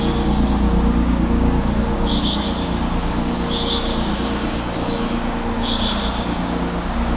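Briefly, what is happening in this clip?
Ambient soundscape.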